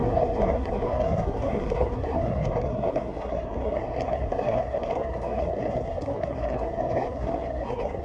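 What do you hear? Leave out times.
Wind rushing over the microphone of a handlebar-mounted camera on a moving road bike, a steady loud noise with tyre rumble underneath.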